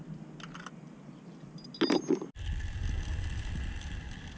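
Metal clicking and clinking of a screwdriver on stainless bolts, nuts and washers at an aluminium masthead bracket, with a few faint ticks and then a short, loud clatter about two seconds in. After a sudden cut comes a steady low rumble of wind on the microphone with a faint steady whine.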